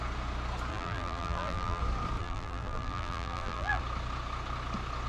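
Diesel engine of a parked tour coach idling steadily, with a steady high-pitched tone running over it the whole time. A faint voice is heard briefly near the end.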